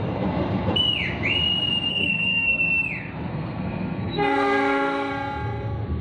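A conductor's whistle blown for about two seconds, a single high note with a quick dip near its start: the semboyan 41 departure signal. About a second later, a short blast of the locomotive's multi-note horn answers it (semboyan 35).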